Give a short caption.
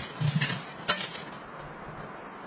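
Hand-tool work in snow and frozen earth: sharp chops and shovel scrapes.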